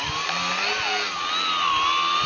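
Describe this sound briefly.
Electric motor and propeller of a Nutball RC foam flying-wing plane whining in flight, the pitch rising and falling as the throttle is worked, over a steady thin high tone.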